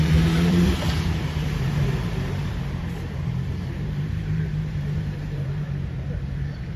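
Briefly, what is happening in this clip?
City street traffic.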